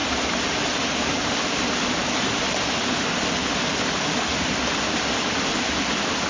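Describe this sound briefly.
Small waterfall pouring into a rock pool, with a shallow stream running over rocks in front: a steady, even rush of water.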